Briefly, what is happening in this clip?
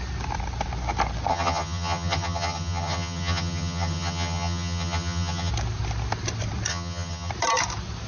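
Plastic clicks and knocks as the cover of an e-bike's wiring box is handled and pressed into place.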